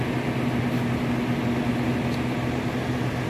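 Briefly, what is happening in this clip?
Diesel engines of a concrete pump truck and transit mixer running, a steady drone with an even low hum.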